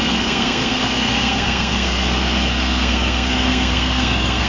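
BMW S85 5.0-litre V10 in an E46 M3 idling steadily, a low even hum, on an interim exhaust with no rear silencer (back box) fitted.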